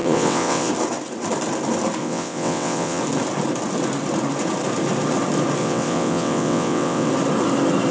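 Blendtec Designer 625 blender motor switching on suddenly and running loud and steady, its blade blending a jar of ice, frozen fruit and liquid into a smoothie.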